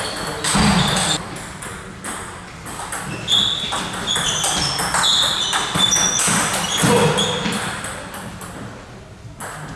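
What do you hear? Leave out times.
Table tennis rallies in a large hall: the plastic ball clicking and pinging off bats and table in quick runs, with short pauses between points.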